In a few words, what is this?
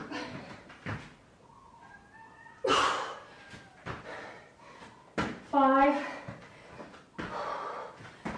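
footsteps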